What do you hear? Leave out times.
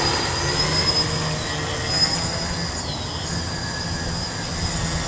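Small home-built tricopter in flight, its three 2216 900 kV brushless motors spinning 8x4.5 carbon-fibre props: a steady high whine over a lower propeller hum that rises and falls as the throttle changes, swelling louder several times.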